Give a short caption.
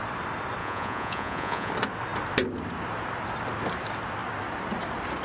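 A bunch of keys jangling and scraping as a key is worked into the trunk lock of a 1979 Pontiac Trans Am.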